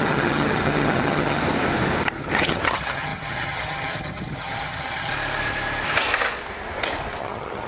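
Honda CB1100EX air-cooled inline-four running at road speed under heavy wind rush. About two seconds in, this gives way to the engine running slowly and more quietly at low speed. It gets quieter still near the end, with a few scattered clicks.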